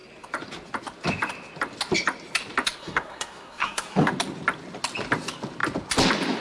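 Table tennis rally: the ball clicking sharply and irregularly off the bats and the table. About five and a half seconds in, the crowd breaks into applause that swells as the point ends.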